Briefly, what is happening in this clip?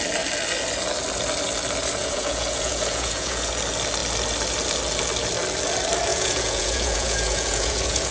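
Water running from an outdoor tap and pouring into a plastic basin.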